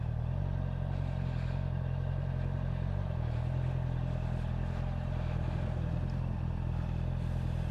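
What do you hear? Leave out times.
Honda CB650F's inline-four engine running steadily at low revs.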